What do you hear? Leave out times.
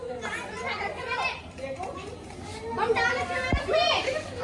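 A group of children shouting and chattering excitedly.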